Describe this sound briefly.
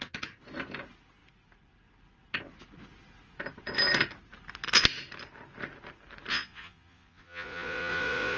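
Workshop metalworking: steel parts clink and knock a few times.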